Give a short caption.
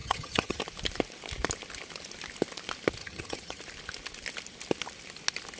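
Rain falling: a steady hiss with many separate drops striking a surface.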